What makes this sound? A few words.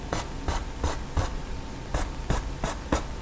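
paintbrush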